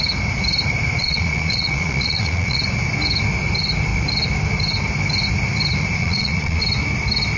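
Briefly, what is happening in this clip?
Night insects calling.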